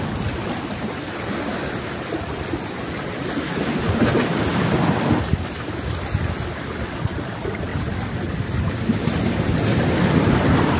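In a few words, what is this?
sea waves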